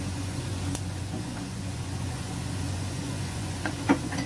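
A steady low mechanical hum, with faint sizzling from onions and spices frying in oil in a pot. One sharp knock comes about four seconds in.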